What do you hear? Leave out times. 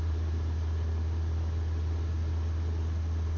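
Cessna 152's four-cylinder Lycoming O-235 engine and propeller running at takeoff power through the takeoff roll and lift-off. It is a loud, steady drone heard from inside the cabin.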